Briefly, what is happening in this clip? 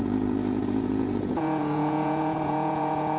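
Turbocharged snowmobile engine idling steadily.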